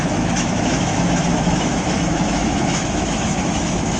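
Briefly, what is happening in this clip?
Bizon Z056 combine harvester working in a grain field: its six-cylinder diesel engine and threshing machinery run steadily under load, getting a little louder as it comes closer.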